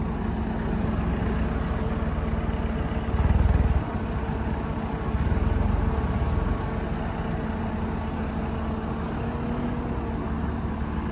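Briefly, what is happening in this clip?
Deutz-Fahr 6135C Warrior tractor's diesel engine idling steadily.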